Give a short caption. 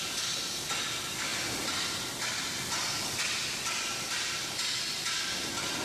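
Loud, steady hissing rush of workshop background noise.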